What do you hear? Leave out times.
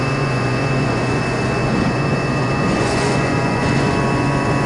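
RC airplane's motor and propeller heard through the onboard camera: a steady whine over wind rush.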